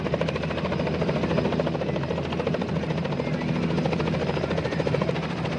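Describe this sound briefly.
Light two-bladed helicopter coming in low to land.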